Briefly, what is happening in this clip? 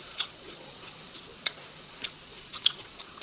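Two people eating rice and chicken leg pieces by hand.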